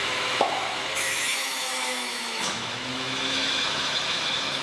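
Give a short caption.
A few metal clinks as the cutting disc is handled on the spindle.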